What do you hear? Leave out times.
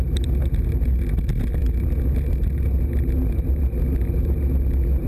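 Loud, steady low rumble of wind buffeting the microphone of a camera mounted on a moving road bike.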